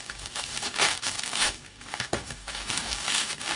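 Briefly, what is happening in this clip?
Plastic bubble wrap crinkling and rustling as hands unwrap a silicone mold, in irregular bursts of crackle.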